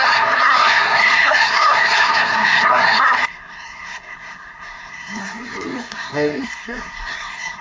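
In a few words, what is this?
snow goose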